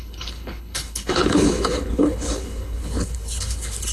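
Handling noise as a phone camera is moved and set down on a desk: a few small clicks, then a cluster of knocks and scrapes about one and a half seconds in, followed by light scratching and clicks.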